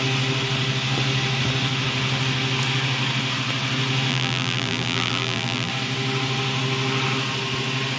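Steady low hum with a steady hiss, the kind of sound running electrical gear or a ventilation fan makes, with a faint click near the end.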